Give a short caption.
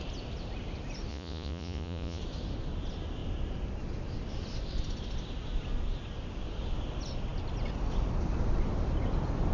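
Mountain ambience.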